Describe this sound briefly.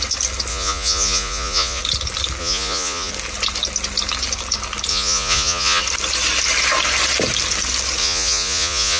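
Masala-marinated fish frying in hot cooking oil in an aluminium karahi.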